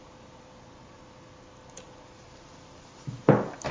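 A light click about halfway through, then a short cluster of knocks and rubbing near the end as a disassembled smartphone and its screen assembly are handled with a metal pry tool on a wooden table.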